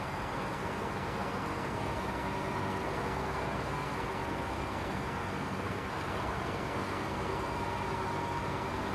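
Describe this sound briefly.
Steady drone of a river launch's diesel engine, with hot oil sizzling as fish fries in a wok.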